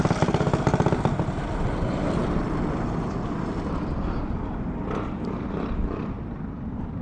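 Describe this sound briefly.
Mini bike's small single-cylinder engine running under way.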